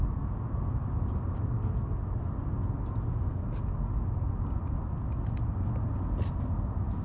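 Steady low rumble of an early-1970s Peugeot UJ-10 ten-speed bicycle being ridden, with tyre noise and wind on the bike-mounted microphone, and scattered light ticks throughout.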